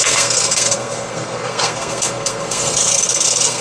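Wig package being picked up and handled: rubbing and rustling with a few light knocks, busiest about three seconds in.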